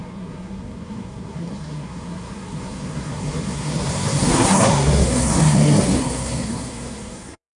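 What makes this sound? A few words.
diesel locomotive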